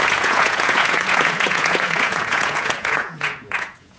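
Theatre audience applauding, the clapping thinning out about three seconds in to a few last claps.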